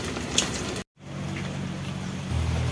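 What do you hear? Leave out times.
Potatoes deep-frying in hot oil in an aluminium kadai, a faint sizzling hiss with light ticks.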